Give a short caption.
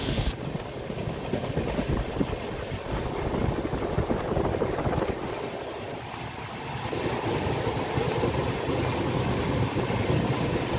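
Passenger train running along the track, heard from inside the coach: a steady running noise of wheels on rail.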